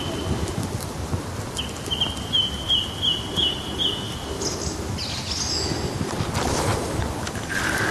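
A bird calling faintly outdoors in a quick run of about six short, repeated notes, with some rustling and a few clicks near the end.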